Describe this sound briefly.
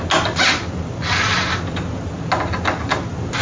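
A screw being worked into a flat-pack table part: a few sharp clicks.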